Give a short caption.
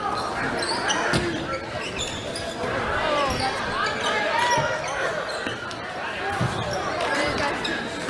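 Basketball game in a gym: a basketball bouncing on the hardwood court amid crowd and players' voices echoing in the hall.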